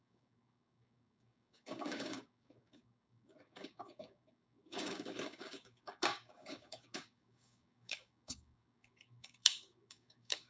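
Copic art markers being handled off the page: two short rustles, then a string of sharp clicks, the loudest near the end, over a faint steady hum.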